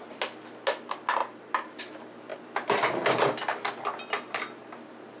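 Kitchenware being handled off to the side: a run of sharp clicks and knocks, with a denser clatter of metal pans about two and a half seconds in.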